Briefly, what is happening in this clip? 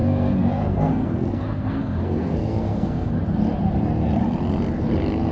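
Racing ATV engines of the 500–750 cc class revving hard. Several run at once, their pitch repeatedly rising and falling as the riders accelerate and back off.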